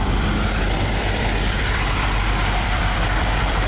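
Diesel engines of parked semi trucks idling, a steady low rumble.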